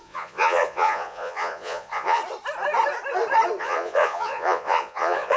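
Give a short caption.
Dogs barking and yapping over one another in a continuous clamour, mixed with whimpers and a few whining calls that bend in pitch.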